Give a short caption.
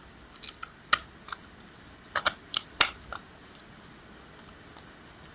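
Scattered plastic clicks and knocks as the white casing of an Apple 85 W MagSafe charger is handled and fitted around its internal board.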